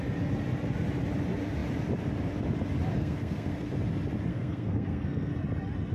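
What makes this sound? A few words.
paramotor engine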